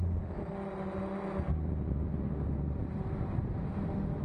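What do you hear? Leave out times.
Small camera drone's electric motors and propellers whining in flight, several tones shifting in pitch as it manoeuvres, with wind rushing over its onboard microphone.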